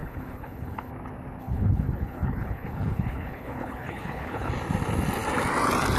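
Wind buffeting the microphone, then an electric 1/8-scale Ofna LX buggy with a brushless motor on a four-cell LiPo closing in and passing close near the end, a rising hiss of its tyres on gravel.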